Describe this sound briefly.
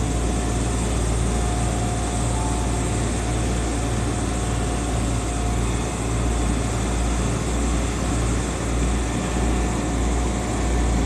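Steady low hum inside the front cab of an electric commuter train standing at a platform.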